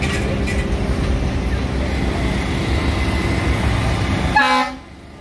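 Diesel tractor-trailer haulers running past in a steady low rumble, with a short air-horn toot about four and a half seconds in. The rumble then drops away suddenly for about a second before building back.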